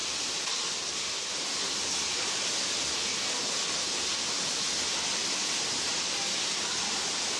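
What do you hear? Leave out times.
Steady, loud hiss of factory noise from a meat-canning production line, with machinery running continuously and no distinct strokes or pauses.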